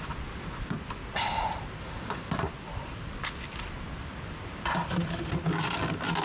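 Hands working heater fittings under a van's floor: a few sharp clicks and knocks with a brief scrape, then a longer stretch of scraping and rustling near the end.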